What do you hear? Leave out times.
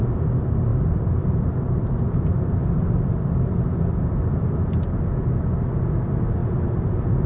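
Steady low rumble of a moving vehicle, road and running noise at an even pace.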